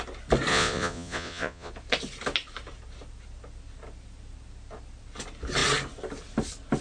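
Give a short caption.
Green cardstock being cut into pieces.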